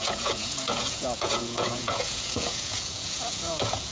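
Short noodles stir-frying in a hot pan with a steady sizzle. A metal spatula scrapes and clacks against the pan in irregular strokes, a few a second.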